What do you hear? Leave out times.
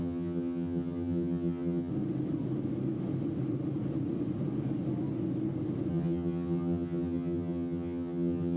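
Steady cabin noise inside a Boeing 757-200 in flight, heard from a window seat by the wing: the even drone of the jet engines and rushing air, a constant low hum that doesn't change.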